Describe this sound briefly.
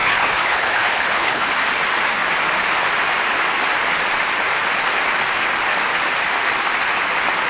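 Concert-hall audience applauding.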